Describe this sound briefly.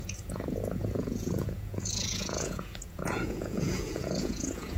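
Himalayan Persian cat purring faintly and steadily, the purr swelling and fading, with a few short clicks.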